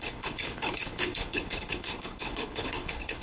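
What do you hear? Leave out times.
Wire whisk beating a liquid in a pot.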